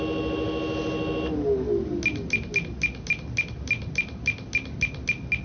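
E-flite Power 46 brushless electric motor of a model plane turning its propeller at low throttle: a steady whine that winds down to a stop about one and a half seconds in. It is followed by a regular series of short, high pips, about five a second.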